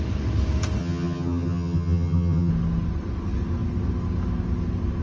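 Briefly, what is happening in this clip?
Sennebogen material handler's diesel engine and hydraulics running, heard from inside the cab: a steady low rumble with a whining tone.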